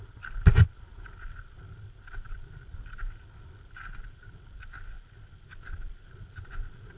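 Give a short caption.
Wind buffeting the microphone in gusts.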